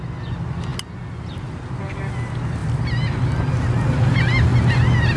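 Newspaper catching fire at its lit corners: a soft burning noise that slowly grows louder, with a sharp click about a second in. From about halfway, a bird calls repeatedly in the background with short wavering high calls.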